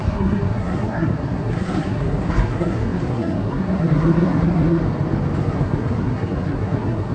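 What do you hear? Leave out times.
Diesel route bus running on the road, heard from on board: a steady, layered engine hum with road noise.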